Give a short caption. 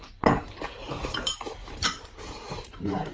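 Close-up eating sounds: chewing and slurping of rice and braised pork, with chopsticks clicking against bowls and plates in an irregular patter.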